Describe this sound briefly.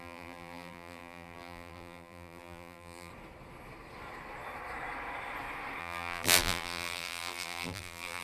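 Car driving with steady road and engine noise.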